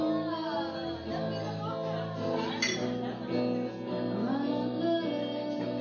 Concert at Der Kanal, Weisestr. - Der Kanal, Konzert der chilenischen Band LAS BABYSITTERS
just a short insight into the growing repertoire of the paris based chilenian girl band that we were happy to host for a transit gig in DER KANAL, Weisestr. 59
Berlin, Deutschland, European Union, 2 March 2010